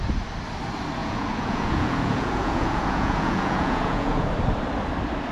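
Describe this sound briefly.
A vehicle passing by.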